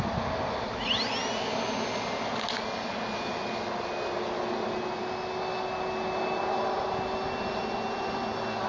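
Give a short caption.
Radio-controlled Carbon-Z aerobatic plane's electric motor and propeller whining steadily in flight, the pitch rising and falling slowly with throttle.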